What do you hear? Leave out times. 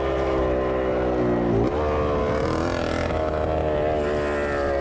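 On-board sound of a 125cc motocross bike's engine at race pace, its pitch rising and falling as it is revved and shifted, with sharp drops in pitch a few times where the throttle is chopped.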